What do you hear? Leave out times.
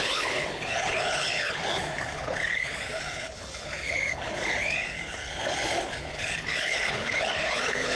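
Arrma Talion BLX 6S brushless RC car being driven hard, its electric motor whining up and down in pitch as the throttle is worked on and off.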